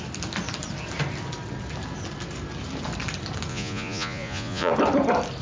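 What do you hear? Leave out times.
House crows and chickens feeding on grain on bare concrete: scattered light pecking taps and wing flaps.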